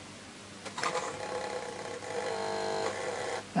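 Nernst lamp's switching relay buzzing as the glower begins to conduct, then cutting out suddenly as it switches the heater off. The buzz starts about a second in and lasts about two and a half seconds.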